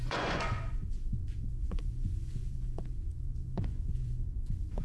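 A low, steady throbbing hum, with a brief hiss about a third of a second in and a few faint ticks scattered through it.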